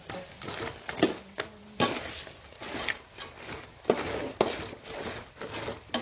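Long metal ladle stirring whole cooked crabs in a large aluminium pot of gravy, the ladle and crab shells clacking and scraping against each other and the pot, with irregular sharp knocks.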